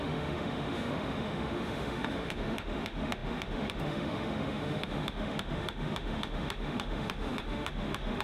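Small hammer tapping brad nails the rest of the way into a paracord stockwhip handle: light, quick taps at about three a second, a short run and then, after a brief pause, a longer one.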